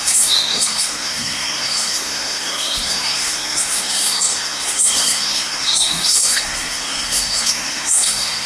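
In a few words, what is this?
bird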